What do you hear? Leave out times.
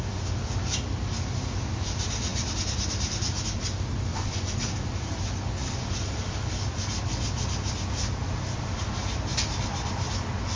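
Steel wool scrubbing paint overspray off a dirt bike's intake boost bottle.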